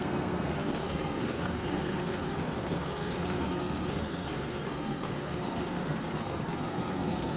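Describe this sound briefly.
CO2 galvo laser kiss-cutting printed labels.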